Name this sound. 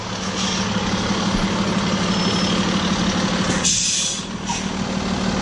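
truck engine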